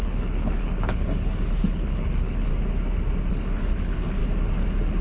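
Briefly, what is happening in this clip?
Car driving on city streets.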